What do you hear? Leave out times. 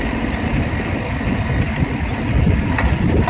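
Wind buffeting a phone's microphone on a moving bicycle, a gusty low rumble mixed with tyre and road noise.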